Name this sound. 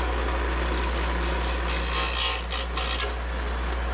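bench grinder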